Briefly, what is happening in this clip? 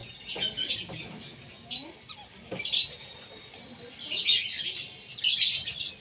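Whistling ducks and their ducklings calling: a steady stream of short, high chirps and whistles in irregular bursts.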